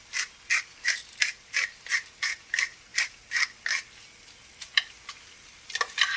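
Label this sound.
spoon stirring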